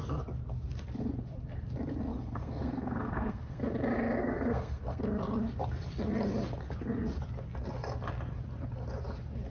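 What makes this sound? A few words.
dog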